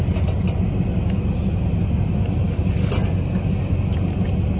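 Steady low rumble of a vehicle engine idling, with a faint click about three seconds in.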